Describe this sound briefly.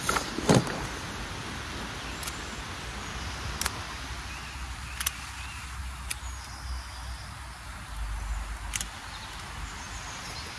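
Wind buffeting the microphone as a low rumble, with about ten sharp clicks at uneven intervals.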